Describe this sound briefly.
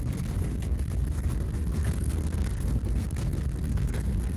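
Ride noise from a vehicle driving along a town street: a steady low rumble with wind buffeting the microphone, and scattered knocks and rattles.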